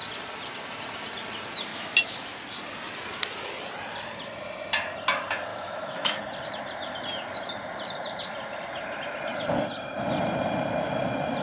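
Propane burner under a pot of water being lit with a handheld lighter: a few sharp clicks, then about ten seconds in the burner catches and a steady rushing flame noise starts and holds. Birds chirp faintly in the background.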